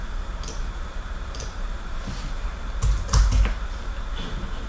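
Scattered computer mouse clicks, with a quick run of keyboard keystrokes about three seconds in as a dimension value is entered.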